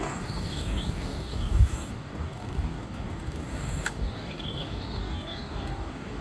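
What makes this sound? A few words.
outdoor ambience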